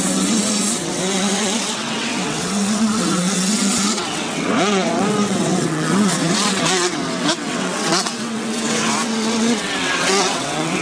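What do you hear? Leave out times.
Several 80cc two-stroke motocross bike engines revving hard together, their pitch climbing and dropping again and again as the riders open and close the throttle and shift.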